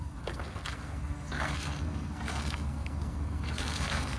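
Feet wading through shallow muddy pond water: splashes and sloshes with each step, over a low steady rumble.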